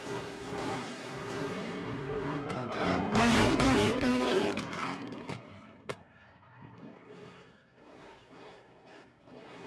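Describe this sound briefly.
Engine-swapped Nissan 350Z drift car running at high revs during a burnout, its pitch wavering up and down as the rear tyres spin.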